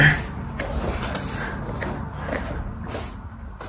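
A man breathes out hard once right at the start, between sets of push-ups. After that there is low room noise with a few faint rustles from his hands and knees on a wooden floor.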